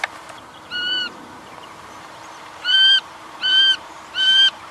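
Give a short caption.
Singing honeyeater calling.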